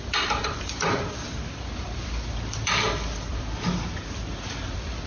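A breaker bar and socket clanking against the brake caliper bracket and rotor: a few sharp metallic clanks, the loudest about two and a half seconds in.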